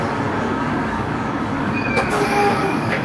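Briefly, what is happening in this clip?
Interior of a London Underground 1973 Stock train car running on the Piccadilly line: a steady rumble from wheels and running gear.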